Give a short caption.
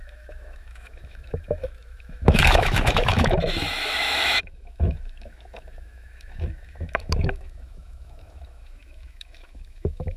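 A scuba diver's breathing heard underwater: bubbles rush out of the regulator on each exhale.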